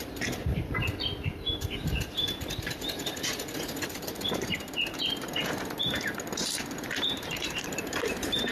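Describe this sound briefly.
A small bird chirping.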